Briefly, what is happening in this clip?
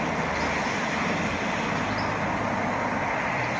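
A car driving past on the street.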